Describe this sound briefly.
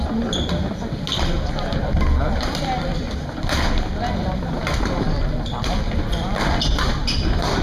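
Badminton rackets striking a shuttlecock during a rally: sharp smacks at irregular intervals, over the steady chatter of a sports hall.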